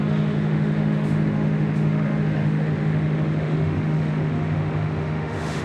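A steady low mechanical hum under a constant background din, with faint voices mixed in.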